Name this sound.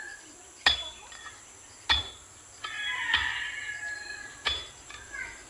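chicken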